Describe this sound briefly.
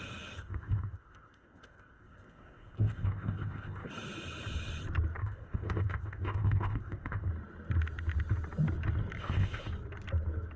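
Scuba regulator breathing heard underwater.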